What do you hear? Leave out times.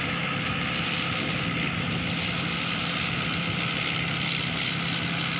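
Kaset Pattana 'Ngoen Mee' rice combine harvester running under load while it cuts lodged, waterlogged rice. The engine and threshing machinery make a steady drone with a constant hum, which fades slightly as the machine moves away.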